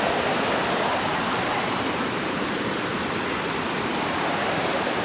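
Steady rush of falling water from the Iguazu Falls, an even hiss with no breaks.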